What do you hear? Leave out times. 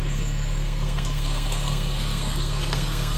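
2008 Honda Civic Si's four-cylinder engine running low and steady as the car rolls slowly up at low speed.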